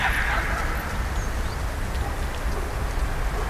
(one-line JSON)
{"title": "Mestni park, Maribor, Slovenia - echos and tramblings", "date": "2012-09-23 17:15:00", "description": "dog and doggy and their echos, aspen, sounds of young autumn", "latitude": "46.57", "longitude": "15.65", "altitude": "312", "timezone": "Europe/Ljubljana"}